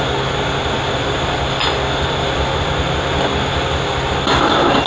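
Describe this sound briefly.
Steady low workshop hum with scattered faint clicks.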